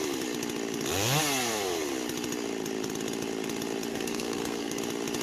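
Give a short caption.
Farmertec Holzfforma G660 two-stroke chainsaw idling, with several quick throttle blips.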